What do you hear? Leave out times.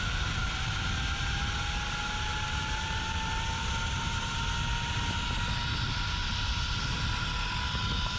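Zip line trolley pulleys running along the steel cable at speed.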